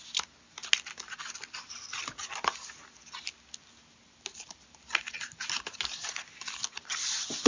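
Paper pages, tags and photos of a handmade junk journal rustling and flapping as they are handled and turned, with scattered light taps and ticks; a louder rustle of a page being turned about seven seconds in.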